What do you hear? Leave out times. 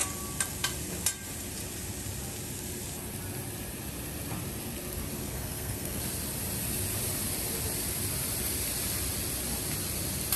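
Food sizzling on a teppanyaki steel griddle while a metal spatula and fork scrape and tap against the plate.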